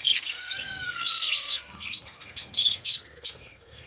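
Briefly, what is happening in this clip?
Caged budgerigars chattering, a steady run of quick high chirps and warbles.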